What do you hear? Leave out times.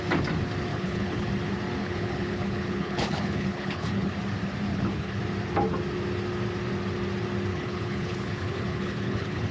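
Three-phase electric block mill running steadily.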